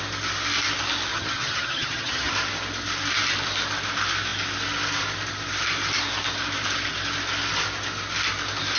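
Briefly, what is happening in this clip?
Tyco HO slot cars lapping a plastic track: a steady high whirring and rattling made of many small rapid clicks, with a faint low hum underneath.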